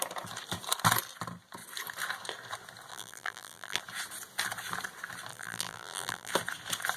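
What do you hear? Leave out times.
Small parts and wires of a homemade RC car chassis being handled and fiddled with: irregular light clicks, taps and rustling, with one sharper click late on.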